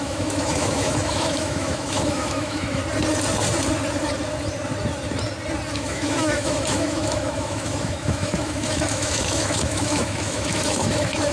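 Flies buzzing steadily, with scattered faint clicks that grow a little louder near the end.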